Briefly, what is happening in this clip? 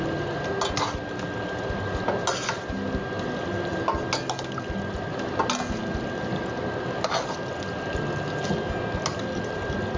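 A wooden spatula stirring and tossing fettuccine and seafood in a stainless-steel pan, with scattered knocks and scrapes of the spatula against the pan over a steady background hiss.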